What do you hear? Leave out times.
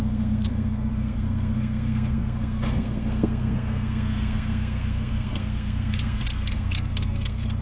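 A ratchet tie-down strap being cranked tight: a few single clicks early.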